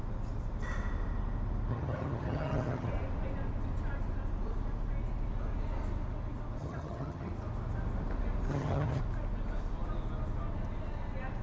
11.25am train to Dublin Heuston sitting on platform and then departing. Noise of local construction work throughout. Tascam DR-05.
6 February 2019, 11:19